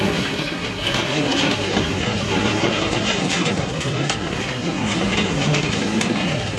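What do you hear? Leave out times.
Industrial shredding machine running, a loud continuous grinding clatter with many irregular knocks and crunches.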